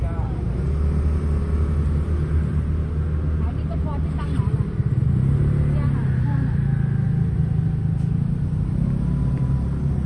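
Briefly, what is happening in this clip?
Street traffic with a vehicle engine running close by.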